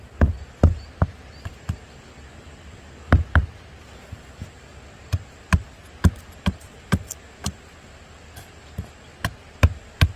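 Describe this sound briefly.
Machete blade chopping at a length of bamboo.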